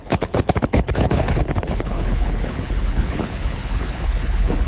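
Loud rushing wind roaring into an aircraft cabin through a passenger door that has come open in flight, with heavy wind buffeting on the microphone. A fast run of thumps fills the first two seconds, then the rush continues steadily.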